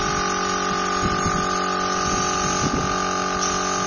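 Paint spray gun in use: a steady motor whine with a hiss of spraying air, the hiss dipping briefly about three seconds in.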